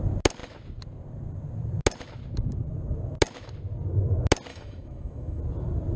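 Springfield Saint Edge AR-15 rifle firing 5.56 rounds: four sharp shots about a second to a second and a half apart, each with a short ringing tail, with three fainter cracks between them.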